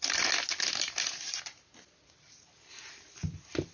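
Small clear plastic bag crinkling in the fingers as it is opened to get at a sheet of stickers, for about a second and a half; then quiet, and two soft low thumps near the end.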